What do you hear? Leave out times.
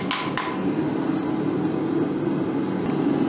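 Hand hammer striking red-hot wire on the horn of a steel anvil.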